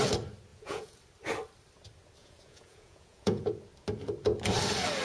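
Electric drill with a flat-bottomed cobalt spot-weld bit cutting into a spot weld in sheet steel. It stops about half a second in, a few light knocks and clicks follow, and it starts cutting again about four and a half seconds in.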